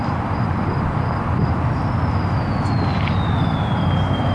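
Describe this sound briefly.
Steady rumble of highway traffic under crickets chirping in a fast, even pulse.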